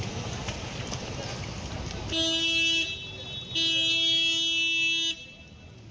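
Vehicle horn honking twice, a short toot about two and a half seconds in, then a longer blast lasting about a second and a half. Both sound over a steady rushing background of floodwater and street noise.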